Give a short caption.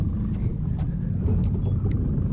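A fishing boat's engine runs steadily while the boat is underway, a low rumble mixed with wind and water noise.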